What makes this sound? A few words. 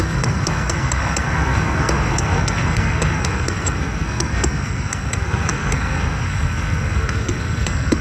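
clicking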